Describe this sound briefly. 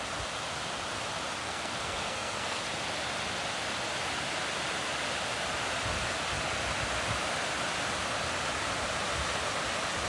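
Steady rushing of a fast mountain river.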